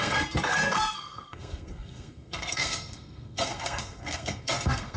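Stainless steel bain-marie pots scraping and clinking against each other as the perforated inner pot is worked down into the outer pot. There is a ringing metallic clatter in the first second, then a few shorter scrapes and knocks.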